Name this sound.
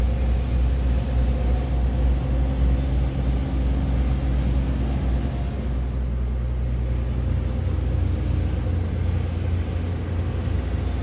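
engine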